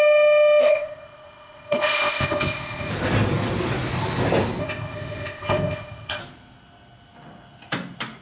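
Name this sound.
train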